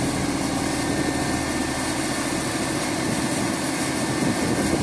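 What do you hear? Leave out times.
Vibratory pile hammer driving sheet piles: steady machinery noise with engine sound beneath, holding about level throughout.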